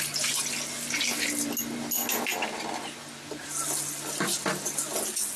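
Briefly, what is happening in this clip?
Dishwashing at a stainless steel sink: tap water running and splashing, with frequent sharp clinks and knocks of plates, cutlery and a pan against each other and the steel basin. A faint steady low hum runs underneath.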